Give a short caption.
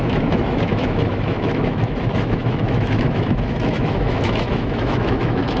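Automatic car wash spraying and scrubbing water over a car, heard from inside the cabin: a steady, loud rushing and pattering noise.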